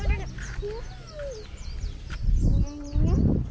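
An emu calling: two loud, low calls about two and a half seconds in, one quickly after the other. Small birds chirp faintly throughout.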